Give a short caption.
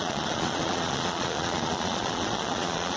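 Canal water rushing and churning in whitewater as it pours past a bridge's stepped stone piers.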